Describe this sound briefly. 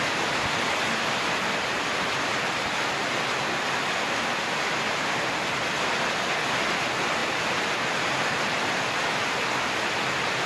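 Steady hiss of rain falling.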